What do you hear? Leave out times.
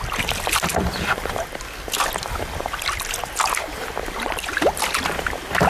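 Kayak paddling on calm water: irregular splashes and plinking drips from the paddle blades.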